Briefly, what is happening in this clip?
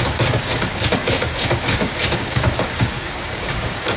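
Rain pattering on a van's metal roof.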